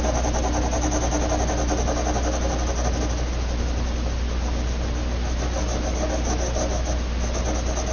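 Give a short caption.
4B graphite pencil shading on 50 lb paper: a faint, steady scratching of repeated strokes, in runs broken by short pauses.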